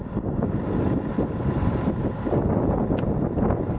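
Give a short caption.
Wind buffeting the microphone as a rough, wavering low rumble.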